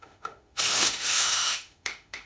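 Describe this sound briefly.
Cordless impact wrench spinning off lug nuts that are already broken loose, in two short bursts.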